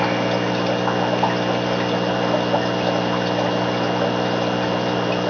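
Aquarium pumps and filters running: a steady electric hum with water trickling and bubbling, and a few faint ticks.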